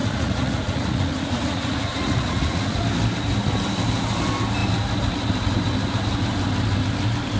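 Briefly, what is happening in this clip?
Bugatti Type 35's 2-litre straight-eight engine, fed by two Solex carburettors, idling steadily with a low, even note.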